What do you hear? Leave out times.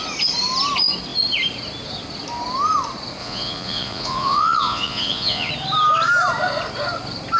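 Dawn birdsong in the countryside: many birds chirping and calling.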